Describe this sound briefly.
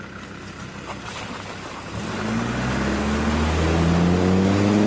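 Land Rover Discovery TD5's five-cylinder turbodiesel revving in repeated rising and falling surges as the truck pushes through deep mud.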